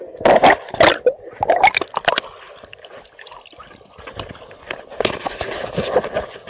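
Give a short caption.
Water sloshing and splashing aboard a fishing boat, with repeated sharp knocks and thumps.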